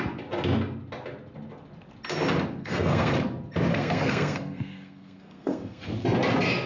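Cordless impact driver with a 5/16 nut-driver bit backing screws out of a dryer's sheet-metal lower front panel, running in three bursts: a short one about half a second in, a longer one about two and a half seconds in, and another near the end.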